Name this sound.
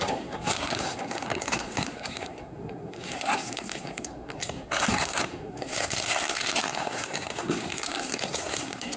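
plastic bag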